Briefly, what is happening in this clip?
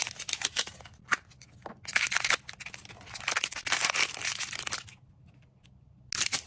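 Plastic wrappers crinkling and tearing in repeated bursts as toy-candy packaging is unwrapped by hand, with sharp clicks from hard plastic capsules being handled and opened.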